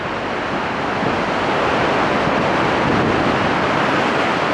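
Ocean surf breaking and washing, a steady rushing noise that swells gradually louder.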